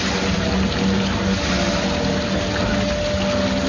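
Technical Park Mini Apollo flat ride running, its drive machinery giving a steady low hum over an even hiss.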